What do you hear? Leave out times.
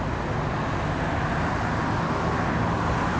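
Steady road traffic noise: a continuous hiss of passing cars.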